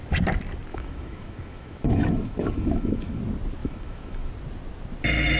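Muffled underwater sounds: a single sharp, loud crack about half a second in, typical of a speargun shot striking, then scraping noise and knocks. Near the end a loud steady buzzing tone made of several pitches starts suddenly.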